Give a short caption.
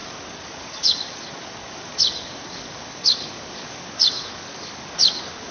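Eurasian tree sparrow calling persistently.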